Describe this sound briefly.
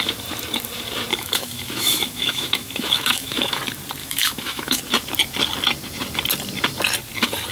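A person chewing and crunching food close to the microphone.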